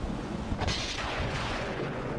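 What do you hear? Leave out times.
Thunderstorm sound: a steady low rumble.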